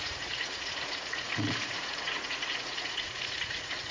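Whole quails deep-frying in hot oil over a low flame: a steady sizzle with fine, dense crackling.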